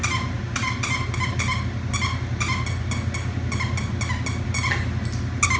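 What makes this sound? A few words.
squeaky toy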